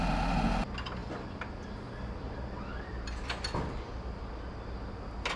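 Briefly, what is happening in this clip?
Tow truck engine running steadily with road noise while under way.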